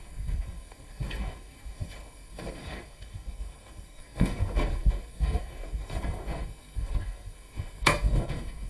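Irregular soft bumps and knocks from a chihuahua puppy scampering and pouncing at a rubber balloon, with one sharper knock about eight seconds in as the balloon is batted against the door.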